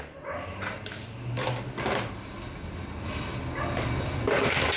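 Black plastic modular shelf parts being handled: soft rustling and a few light knocks, then a louder clatter of the hollow plastic post tubes knocking together near the end.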